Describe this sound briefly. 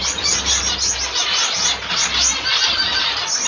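Gouldian finch chicks begging for food with a fast, unbroken stream of high-pitched chirps.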